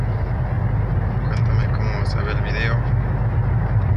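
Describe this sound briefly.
Steady drone of a car heard from inside the cabin while driving, engine and road noise with a strong low hum.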